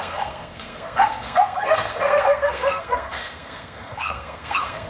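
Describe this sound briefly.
Dogs barking and yelping: many short, sharp barks at different pitches, coming in quick bursts throughout.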